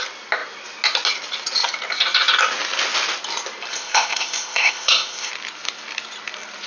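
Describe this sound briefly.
Tailoring shears cutting through paper collar canvas: a run of irregular crisp snips and paper crackle.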